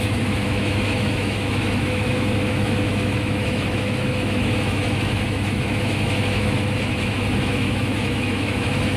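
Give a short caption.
Claas Mercator 75 combine harvester heard from inside its cab while harvesting barley: engine and threshing machinery running steadily and loudly under load, a low hum with mechanical rattle over it.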